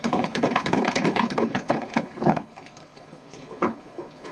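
Handling noise at a plastic hydroponic tank: a dense run of quick clicks and knocks for about two and a half seconds, then a few single knocks.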